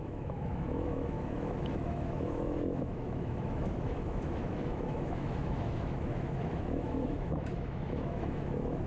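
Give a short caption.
Beta RS 500 dual-sport motorcycle's single-cylinder four-stroke engine running steadily under way, its note wavering only slightly.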